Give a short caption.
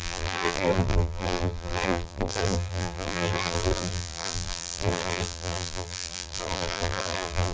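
Crinkling and rustling of plastic wrapping as a sealed trading-card box is handled and unwrapped.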